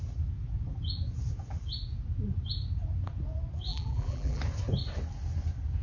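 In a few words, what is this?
bird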